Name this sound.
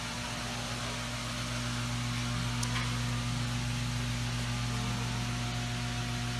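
hum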